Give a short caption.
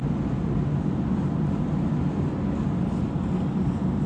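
Large motor yacht's engine running steadily, a low, even rumble.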